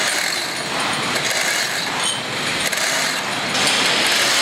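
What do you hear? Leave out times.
Manual chain hoist (chain block) being worked to lift a heavy load.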